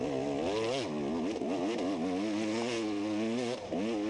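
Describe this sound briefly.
Dirt bike engine revving up and falling back over and over as it is ridden round a race course, with frequent knocks and rattles mixed in.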